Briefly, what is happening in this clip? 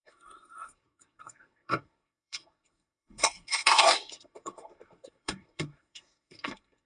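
Scattered clicks, clinks and knocks of an electric mixer's blender jar being handled as cold water is poured over soaked urad dal and the lid is pressed on.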